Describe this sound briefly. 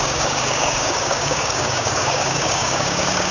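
Shallow stream trickling and splashing over rocks, a faint, steady rush of water.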